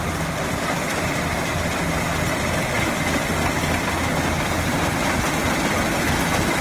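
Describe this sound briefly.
Browns Crop Master tracked rice combine harvester running steadily while harvesting paddy.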